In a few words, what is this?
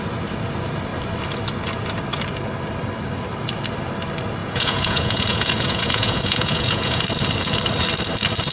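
frying food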